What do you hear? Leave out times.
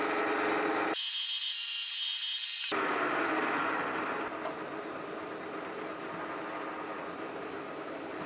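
Milling machine spindle running as a quarter-inch hole is drilled into a metal block.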